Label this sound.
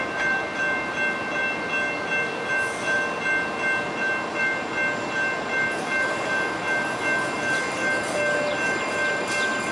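crossing bell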